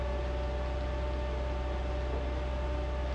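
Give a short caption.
The diesel engine of a converted Rottne H20 harvester runs steadily at low revs.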